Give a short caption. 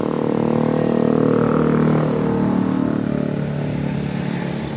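Twin-engine Boeing 737 jet airliner on its takeoff run at full power.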